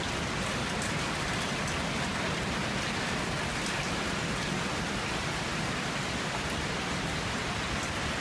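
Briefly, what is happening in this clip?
Steady downpour of rain falling on roofs, pavement and trees, with scattered sharp drop hits through it.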